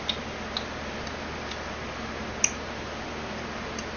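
Scattered light clicks and ticks of someone eating, a few in all, the sharpest about two and a half seconds in, over a steady low hum.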